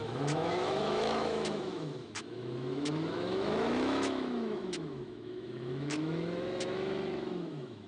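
Dodge Challenger's V8 revving up and falling back about four times while the rear tires spin, with a few sharp cracks in between; the sound drops away near the end.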